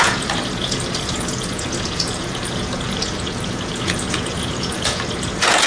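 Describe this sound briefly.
Water trickling and dripping from a Spark toy sink's running-water faucet.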